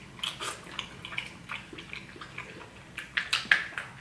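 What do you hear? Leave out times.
A person chewing king crab meat with the mouth closed: many short, wet clicks and smacks, coming in small clusters now and then.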